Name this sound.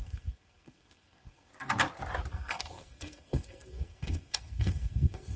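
fishing line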